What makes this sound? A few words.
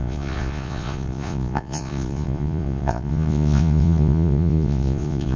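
drink pouring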